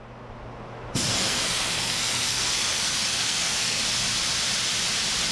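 Compressed air hissing loudly and steadily; it starts suddenly about a second in.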